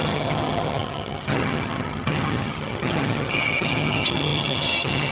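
Basketball bouncing on a hardwood gym floor in irregular thuds about every half second, with sneakers squeaking in short, high squeals during a pickup game in a large indoor gym.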